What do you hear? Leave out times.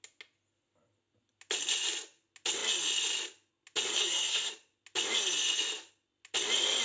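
Kmart multi blender's grinding cup pulse-grinding whole dark roast coffee beans: a few clicks.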